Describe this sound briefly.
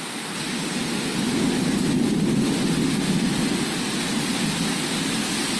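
Heavy rain pouring steadily in a thunderstorm.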